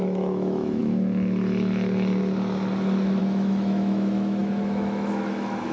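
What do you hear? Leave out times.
Jet boat engine running at high, steady revs while the boat is driven through slalom turns.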